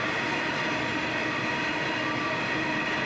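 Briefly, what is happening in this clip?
Two coal trains passing on adjacent tracks. Empty coal hopper wagons roll past at speed with a steady rumble and several steady whining tones, while the diesel locomotives of a slow-moving loaded coal train draw level.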